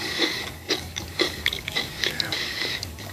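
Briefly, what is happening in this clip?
Crunching and chewing kettle-cooked potato chips.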